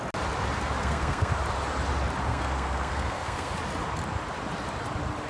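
Steady outdoor background noise, with a low rumble during the first three seconds, after a very brief dropout just after the start.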